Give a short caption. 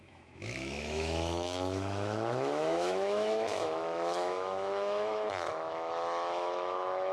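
Volkswagen Golf R Mk7's turbocharged 2.0-litre four-cylinder launching hard from a standstill: a low steady hum.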